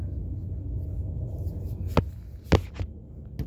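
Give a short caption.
Sharp metal clicks from locking pliers working a hose clamp onto a rubber power steering hose, five or so.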